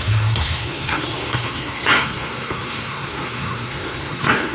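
Rice frying in oil in an enamel pot, stirred with a spoon: a steady sizzle with stirring scrapes. There is one sharp knock about two seconds in, and a knife chop on a wooden cutting board near the end.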